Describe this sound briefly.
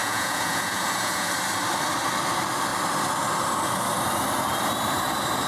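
Cessna Citation Bravo's twin Pratt & Whitney PW530A turbofans running loudly on the runway.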